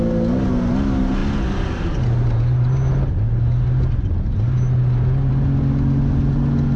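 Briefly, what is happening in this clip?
Jeep Comanche Ultra4 race truck's engine pulling away from a standstill.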